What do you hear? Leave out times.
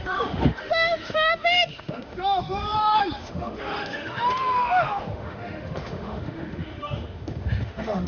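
Players and spectators calling out and shouting during a ball hockey game.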